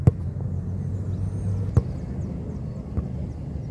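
A football struck three times, one to two seconds apart, as two players keep it in the air passing it back and forth, over a steady low rumble.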